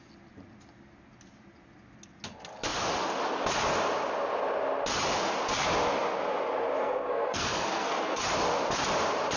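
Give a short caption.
Repeated handgun shots in an indoor shooting range, strongly echoing.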